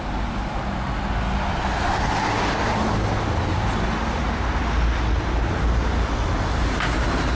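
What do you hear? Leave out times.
City street traffic: cars and a bus driving past.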